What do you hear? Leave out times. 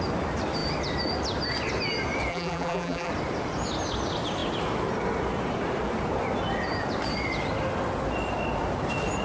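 Small songbirds singing and calling in woodland: short, high chirps and brief trills, repeated on and off over a steady background noise.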